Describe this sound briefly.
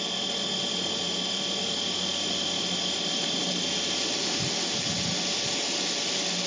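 Steady, high-pitched chorus of insects trilling and buzzing, with a shrill fine-pulsing band on top and a lower steady whine beneath, over light background hiss.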